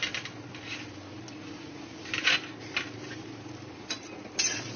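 Metal utensils clinking against an aluminium cooking pot: a few sharp, separate clinks, the loudest near the end, over a low steady hum.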